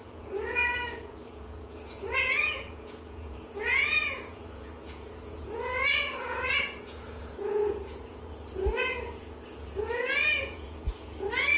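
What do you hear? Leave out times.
Domestic cat meowing over and over.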